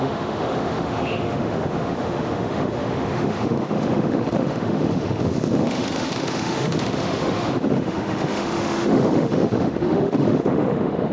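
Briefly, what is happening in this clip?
Vehicle engine running steadily while moving, with wind rushing over the microphone.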